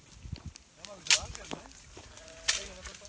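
Sheep bleating under a carob tree, with a couple of sharp knocks about one and a half seconds in from a long stick beating carob pods out of the branches.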